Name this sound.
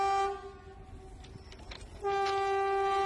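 train horn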